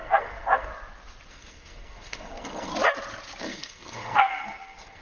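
A dog barking during play: three quick barks at the start, then single barks about three seconds and four and a half seconds in, the last one slightly longer.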